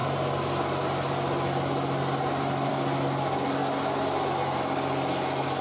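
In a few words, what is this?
diesel railcar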